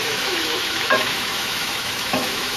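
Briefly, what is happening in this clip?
Minced beef, mushrooms and tomatoes sizzling in a frying pan while a wooden spoon stirs them.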